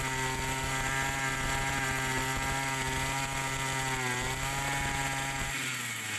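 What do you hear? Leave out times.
Kioritz 281 brush cutter's small two-stroke engine running at idle.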